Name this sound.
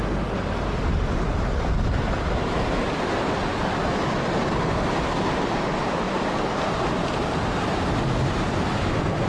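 ocean waves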